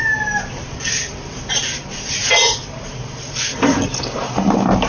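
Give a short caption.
Hard plastic incubator casing knocking and clattering as it is handled, with several sharp knocks.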